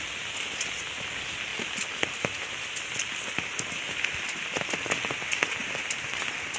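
Heavy rain falling steadily, with many scattered sharp drop hits standing out from the hiss.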